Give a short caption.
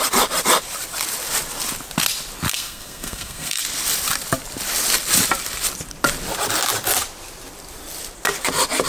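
Dead branches being snapped and broken by hand and underfoot for firewood: a string of sharp, irregular wooden cracks with rustling in between.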